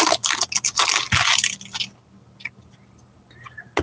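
Hockey trading cards being flicked through and slid against one another, a dense run of papery scrapes for about two seconds, then a single sharp tap near the end as a card is set down on the table.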